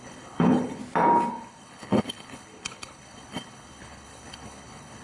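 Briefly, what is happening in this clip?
Eggs cracked against the rim of a ceramic bowl, among scattered clinks and knocks of crockery and a spoon on the dishes.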